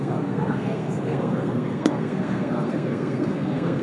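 People talking over the steady rumble inside an R-142 subway car, with one sharp click about two seconds in.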